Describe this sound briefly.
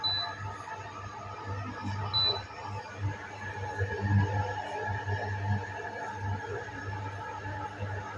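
Pensonic induction cooker's control panel beeping as its dial is turned.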